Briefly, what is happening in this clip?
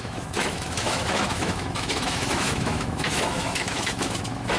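Scattered sharp clicks and cracks at irregular intervals, a dozen or so, over steady low background noise.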